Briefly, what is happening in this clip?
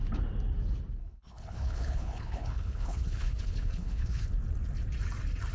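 Water from a garden hose runs steadily and splashes onto bare feet and a concrete slab, rinsing off a mud pack.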